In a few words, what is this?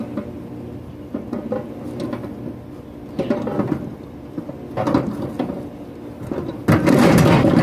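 lawn mower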